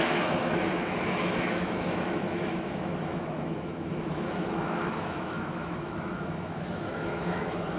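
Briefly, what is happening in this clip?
Airbus A321 turbofan engines running at low thrust on the runway.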